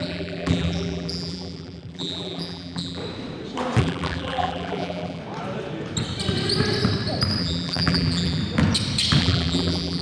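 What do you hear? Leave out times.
A basketball being dribbled and bounced on a hardwood gym floor, with repeated short thuds and sneakers squeaking as players run the court, echoing in a large gymnasium.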